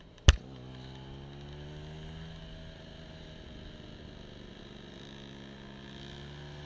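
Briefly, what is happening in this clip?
Scooter engine under way.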